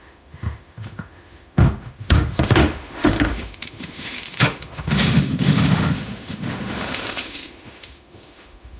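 Household handling noises: several sharp knocks and thuds from about one and a half to four and a half seconds in, followed by a couple of seconds of crinkling rustle.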